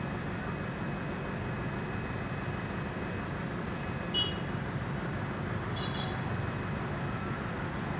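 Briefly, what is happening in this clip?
Otokar M-2000 midibus's air-cooled Deutz diesel engine running steadily, heard from inside the bus as it moves through traffic.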